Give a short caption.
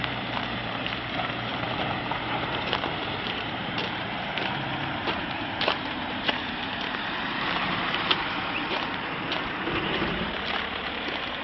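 Road traffic.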